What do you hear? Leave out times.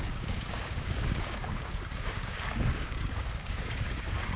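Wind buffeting the microphone in a steady low rumble, over water rushing and splashing along the hull of a Laser Pico sailing dinghy under way.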